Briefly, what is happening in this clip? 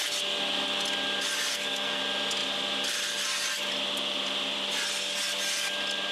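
A table saw ripping thin hardwood strips that are fed with a push stick.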